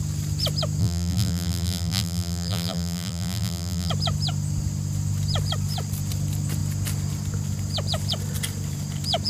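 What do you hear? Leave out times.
Ruffed grouse giving short clucking calls at irregular intervals, over a steady low hum.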